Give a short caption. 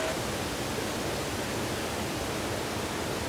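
Steady rushing of a waterfall and stream, a continuous even roar of falling water.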